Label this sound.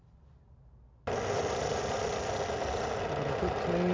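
machine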